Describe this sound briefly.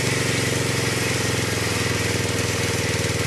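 Sawmill band saw ripping a squared teak log lengthwise, with its drive engine running steadily under the cut.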